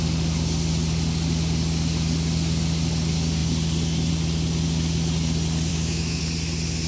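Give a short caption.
Case IH 1660 Axial-Flow combine running under load while harvesting corn: a steady diesel engine and machinery drone with a high hiss on top.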